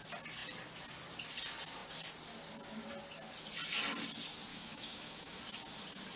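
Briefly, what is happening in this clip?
Kitchen tap running steadily into a sink.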